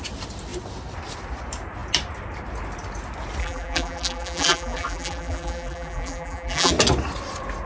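Hose clamp pliers and a spring hose clamp clicking and clacking as a coolant hose is worked back onto the thermostat housing: a few sharp metal clicks, the loudest about six and a half seconds in.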